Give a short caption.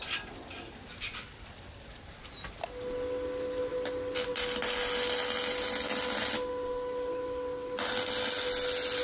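Stick arc welding of steel bicycle-wheel rims onto a shaft.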